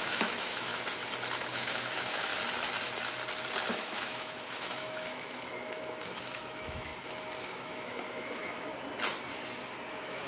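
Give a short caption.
Shark Navigator upright vacuum running on carpet, its brushroll crunching and crackling through scattered small debris over a steady motor whine.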